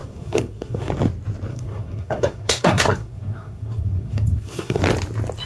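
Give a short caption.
Mother cat chewing and crunching on the remains of a stillborn kitten, in irregular bouts of crackly bites with short pauses between.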